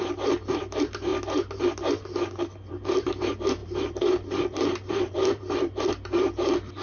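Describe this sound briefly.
A 4-in-1 hand rasp stroked quickly back and forth across a small piece of wood, roughing it down to shape.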